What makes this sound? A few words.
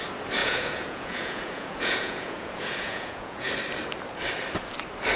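breathing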